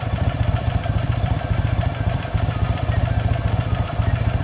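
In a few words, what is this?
motorcycle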